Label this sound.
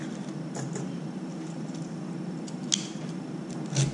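handling noise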